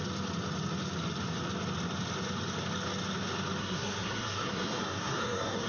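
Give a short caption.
Bimo 110 rice combine harvester running while it harvests rice: a steady, even engine drone with a thin constant whine above it.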